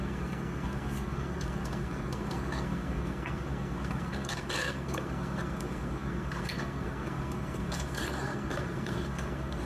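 Plastic spoon scraping and tapping against a cup of ice cream: scattered small clicks and scrapes, the loudest about four and a half seconds in, over a steady low hum.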